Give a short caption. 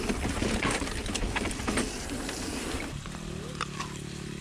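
Kona Honzo ST hardtail mountain bike rolling over a dry dirt trail.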